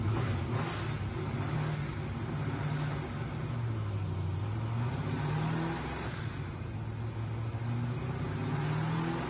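Supercharged 408 cubic-inch stroker Windsor small-block Ford V8, running loud on a chassis dyno, its engine note rising and falling several times over a steady rushing noise.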